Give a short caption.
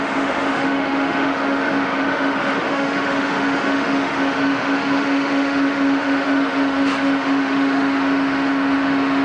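Jet airliner engines running with a steady whine over a rush of noise.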